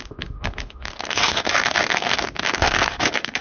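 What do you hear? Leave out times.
Foil wrappers of baseball card packs crinkling and crackling as the packs are torn open and the cards pulled out.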